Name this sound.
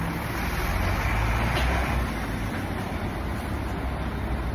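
truck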